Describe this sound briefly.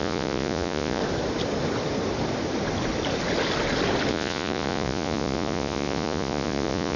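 Steady rushing of the Yoshino River's fast main-stream current, with a few short faint clicks over it.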